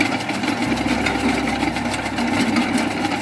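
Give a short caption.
A 1.5 HP heavy-duty electric chaff cutter running steadily, its flywheel blades chopping Super Napier grass stalks as they are fed into the chute, with a fast, even mechanical chatter.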